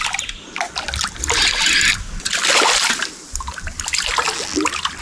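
A hooked Australian bass splashing near the surface of the creek water in a few short bursts while it is played on the line, with small clicks in between.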